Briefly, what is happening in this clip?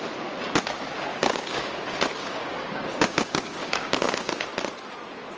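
Fireworks display: aerial shells bursting in a rapid, irregular series of sharp bangs, often two or three close together, over a continuous crackling din.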